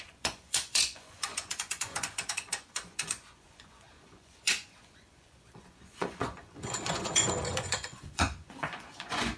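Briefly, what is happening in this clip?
Hand socket ratchet clicking in short runs as it works bolts under a car, mixed with sharp metallic knocks and clanks of tools and parts.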